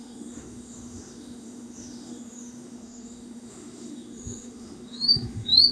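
Caged songbird, a Guyanese 'fire red', singing a run of quick high chirps and sliding whistles that ends in two loud, sharp notes near the end. A low steady hum runs underneath.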